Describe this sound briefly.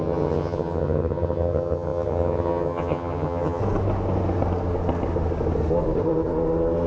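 Yamaha MT-09's three-cylinder engine with a remapped ECU, pulling steadily under way with its pitch slowly rising.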